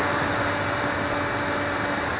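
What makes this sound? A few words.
RC plane motor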